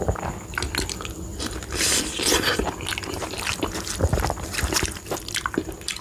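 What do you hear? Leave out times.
Close-up sounds of a person eating rice and dal by hand: wet chewing and lip smacks made up of many short clicks.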